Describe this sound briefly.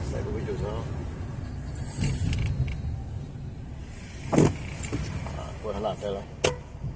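Car on the move.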